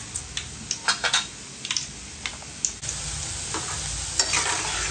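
For about three seconds, a fork clicks against a bowl as fried peanuts, cashews, garlic and curry leaves are mixed. Then steady sizzling takes over: boondi (gram-flour batter drops) frying in hot oil, stirred with a ladle, with a few clicks of the ladle against the pan.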